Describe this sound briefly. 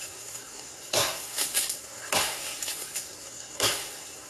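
Wood being chopped with a blade.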